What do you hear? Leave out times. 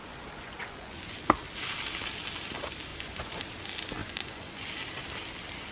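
Hot embers crackling and hissing under food roasting over them, with scattered small crackles and a few sharp pops.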